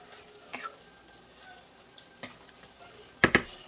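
Wooden spoon stirring soup in a metal pot, with a few light taps and then a sharp double knock of the spoon against the pot about three and a half seconds in.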